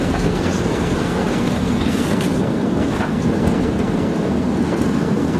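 Tatra T3 tram running along its line, heard from inside the passenger car: a steady, loud rumble of wheels on rails and the car body, with a few faint clicks midway.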